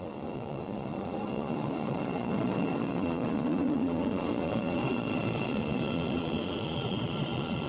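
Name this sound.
train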